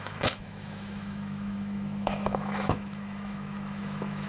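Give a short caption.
A few separate sharp clicks and knocks over a steady low hum.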